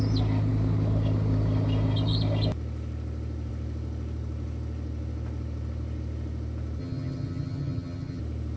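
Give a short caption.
Kubota mini excavator's diesel engine running steadily.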